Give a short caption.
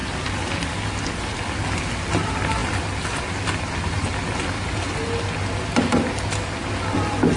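Breadcrumb-coated kepok banana pieces deep-frying in hot oil: a steady sizzle with scattered small pops.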